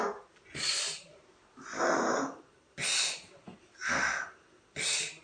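Exaggerated snoring: drawn-out noisy breaths in and out, about one a second, with short quiet gaps between them.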